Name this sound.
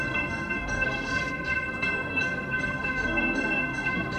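crossing bell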